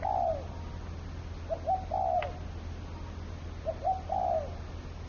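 Spotted dove cooing: three phrases about two seconds apart, each a couple of short notes followed by a longer coo.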